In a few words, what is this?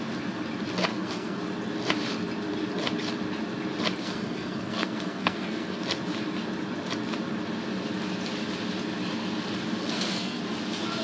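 knife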